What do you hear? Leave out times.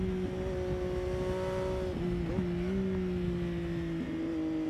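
2009 Triumph Street Triple 675's inline three-cylinder engine, through an Arrow 3-2 exhaust with its dB-killer fitted, heard from the rider's seat while riding.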